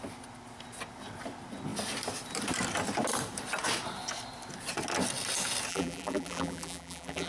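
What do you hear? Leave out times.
Serpentine belt being fed by hand around the A/C compressor pulley: irregular scrapes, rubs and light clicks as the rubber belt and fingers knock against pulleys and surrounding plastic.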